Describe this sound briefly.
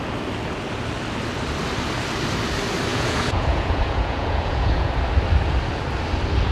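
Steady outdoor noise of a snowy street in falling snow: an even hiss over a low rumble.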